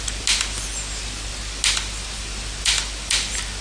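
Computer mouse clicking: a handful of faint, single clicks at uneven gaps as points of a spline shape are placed one by one, over faint steady hum.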